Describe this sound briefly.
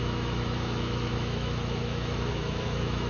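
Pressure washer's engine running steadily at constant speed, under an even hiss of water spray on concrete.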